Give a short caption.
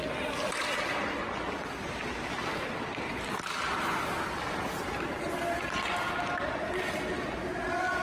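Hockey pucks shot with a stick on indoor ice.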